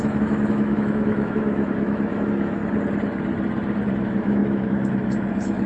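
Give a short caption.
Motorcycle engine running at a steady speed.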